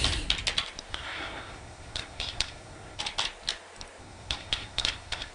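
Typing on a computer keyboard: short, irregular runs of key clicks.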